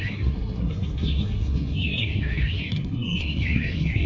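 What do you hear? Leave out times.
Several songbirds chirping and singing continuously, many short overlapping calls, over a steady low background rumble.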